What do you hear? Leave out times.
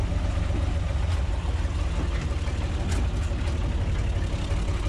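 A UTB U445 DT tractor's diesel engine running steadily as the tractor drives along, heard from inside its cab.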